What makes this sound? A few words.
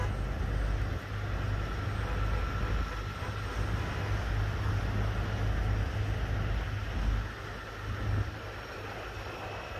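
vehicle horn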